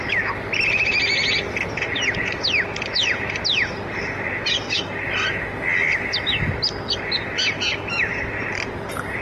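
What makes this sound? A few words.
bird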